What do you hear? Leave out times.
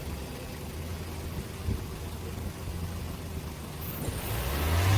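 Toyota petrol engine idling steadily, with a new cylinder 1 ignition coil and new spark plugs fitted.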